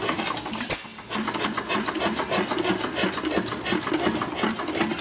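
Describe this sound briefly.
Barn-fresh 5 HP Galloway round-rod hit-and-miss engine running, a fast, steady mechanical clatter of its turning gear and flywheels.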